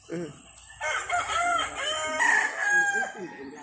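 A rooster crowing once: a single long call of about two seconds, starting about a second in.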